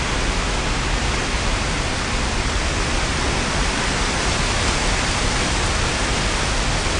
Tempelhofer Feld, Berlin, Deutschland - summer afternoon, wind
fresh breeze in poplar trees, bright summer Monday afternoon.
(Sony PCM D50, Primo EM172)
Berlin, Germany